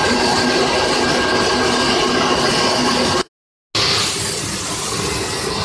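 A 13-die aluminium rod breakdown wire drawing machine running: a steady mechanical hum and hiss with several constant tones. It cuts out for about half a second a little past the middle, then comes back somewhat quieter.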